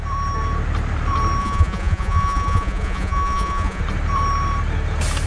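Truck reversing alarm sounding five even half-second beeps, about one a second, over a steady low engine rumble, with a short hiss near the end.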